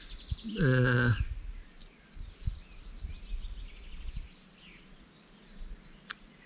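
Insects trilling in one steady, unbroken high note, with a man's voice sounding briefly about half a second in.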